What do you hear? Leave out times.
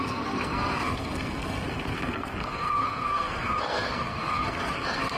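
Volition Max electric bike ridden over a rough dirt and grass trail: steady tyre and trail rumble with sharp rattling knocks over bumps, and a thin high whine from the electric motor that comes and goes.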